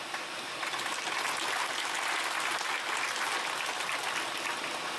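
A large crowd clapping, picking up about a second in and going on steadily.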